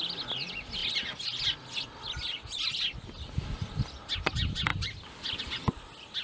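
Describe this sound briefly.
Many small birds chirping, a busy chatter of short high notes.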